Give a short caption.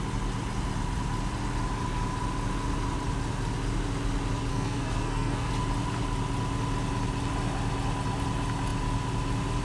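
1972 Ford LTD's 351 Windsor V8 idling steadily.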